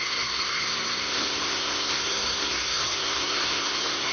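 Old Makita half-inch corded drill running free, its speed set by a router speed control: the motor whine climbs in pitch about a second in as the knob is turned up, holds, then sinks somewhat near the end as it is turned back down, over a steady hiss from the motor.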